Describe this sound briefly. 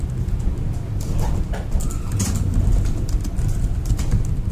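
Typing on a laptop keyboard.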